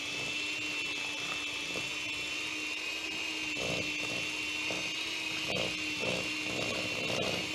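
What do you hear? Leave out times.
Electric hand mixer running steadily with a high-pitched whine, its beaters churning a crumbly flour-and-shortening cookie dough, with rattling at times.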